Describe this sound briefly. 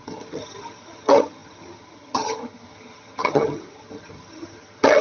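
A kitchen utensil knocking against cookware.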